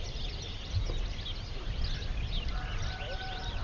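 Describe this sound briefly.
Birdsong outdoors: a dense chatter of many small birds chirping high and fast, with lower repeated calls of domestic fowl.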